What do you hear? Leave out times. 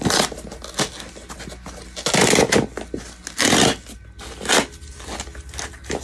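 A cardboard record mailer being cut with a folding knife and its flap torn open: a run of scraping, ripping and crunching noises.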